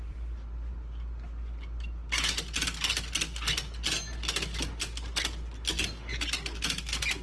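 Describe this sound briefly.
Ratchet tie-down strap being cranked by hand, its pawl clicking rapidly over the teeth as the strap is tensioned to pull a skid steer's hydraulic lift cylinder apart.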